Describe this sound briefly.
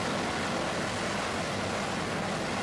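F/A-18 Super Hornet jet engines on a carrier deck.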